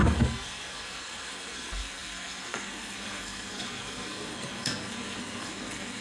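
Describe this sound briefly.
Sliced bitter melon sizzling steadily in hot oil in a nonstick pan. A few light knocks come through.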